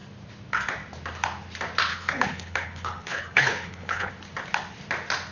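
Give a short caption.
Table tennis ball clicking back and forth between pimpled-rubber rackets and the table in a continuous rally.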